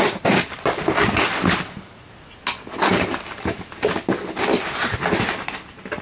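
Cardboard shipping box being opened: the packing tape is slit and a flap pulled apart, giving an irregular run of scratches, crackles and light taps, with a short quiet spell about one and a half seconds in.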